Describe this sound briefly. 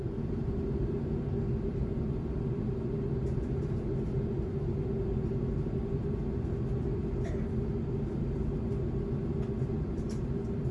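Airliner cabin noise at a window seat beside the wing: the steady rumble of an Airbus A350-900's Rolls-Royce Trent XWB engines and rushing air, with a steady low hum.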